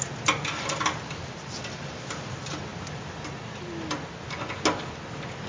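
Scattered light metallic clicks and taps as a hot surface igniter on its bracket is fitted into a furnace's burner compartment, with one sharper click about four and a half seconds in, over a steady low hum.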